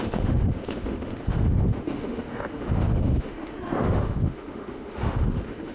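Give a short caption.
Mountain bike riding fast down a rough, rocky dirt trail: an uneven run of knocks, rattles and low thumps as the bike jolts over rocks and roots, picked up by a camera mounted on the handlebars.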